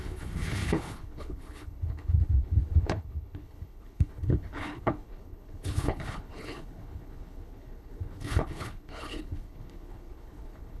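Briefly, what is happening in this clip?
Kitchen utensils knocking and clinking against dishes and a board during food preparation.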